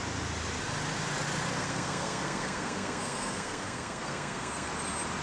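Steady background noise: an even hiss with a low rumble underneath, and no distinct sounds standing out.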